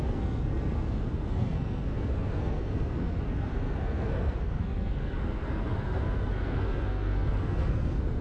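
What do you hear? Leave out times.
A car being driven: steady road rumble and wind noise with no change in pace.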